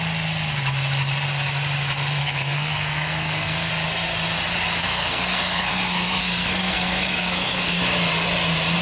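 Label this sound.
tractor engine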